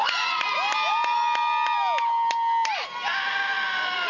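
A small crowd of spectators cheering for the swimmers, with several voices holding long, high-pitched "woo" yells that overlap and die away near the end, over scattered clapping.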